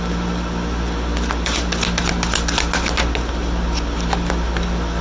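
A tarot deck being shuffled by hand: a quick run of crisp card clicks lasting about two seconds, starting about a second in, over a steady low hum.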